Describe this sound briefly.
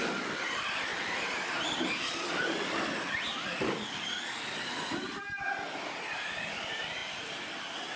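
Several radio-controlled trucks racing, their motors whining with the pitch rising and falling as the throttle opens and closes. A few sharp knocks come now and then.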